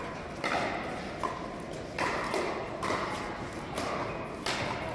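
Pickleball paddles striking a hard plastic pickleball during a rally: a run of sharp pops, one every half second to a second, each with a short echo.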